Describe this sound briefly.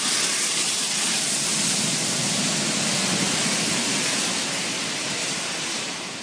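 GWR steam locomotives 4965 Rood Ashton Hall and 5043 Earl of Mount Edgcumbe, a Hall and a Castle class 4-6-0, running light engine coupled together and passing below through a cutting.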